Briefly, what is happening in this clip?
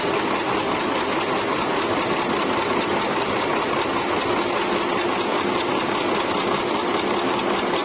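Automatic chewing gum machine running steadily: a loud, continuous mechanical noise that does not stop or change.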